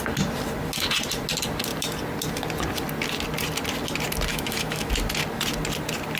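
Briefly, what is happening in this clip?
Precision screwdriver turning the bolts out of a steel Master Lock 187XD padlock body: light metallic clicks and scrapes in bunches, with quieter stretches between.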